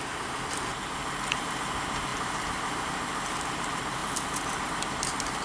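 An engine running steadily, mixed with wind noise on the microphone.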